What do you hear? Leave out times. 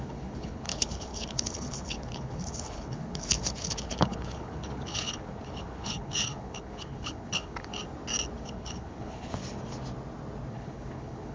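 Steel spoon blade of an old Ontario Knife Co. spoon knife scraping the seeds and white ribs out of a halved jalapeño pepper.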